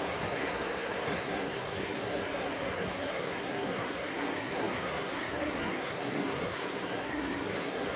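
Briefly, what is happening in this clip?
Shark upright vacuum cleaner running steadily, its motor giving a constant hum over the rush of suction.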